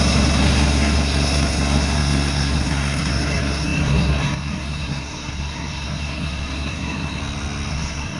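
Small single-cylinder mini bike engine running at a steady, fairly constant speed as the bike is ridden. It gets quieter about four and a half seconds in as the bike moves away.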